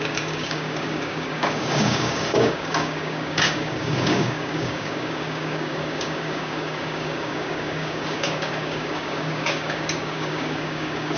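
Plastic back cover of a CRT television being fitted onto the set: a cluster of knocks and scrapes about one and a half to four and a half seconds in, over a steady low hum.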